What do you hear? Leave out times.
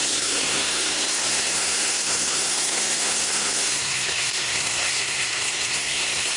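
Korean beef sirloin searing in a hot pan on a gas burner, a steady sizzle.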